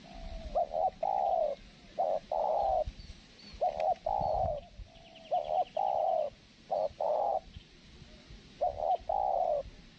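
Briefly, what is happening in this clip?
Spotted dove cooing repeatedly in short phrases of two or three low coos.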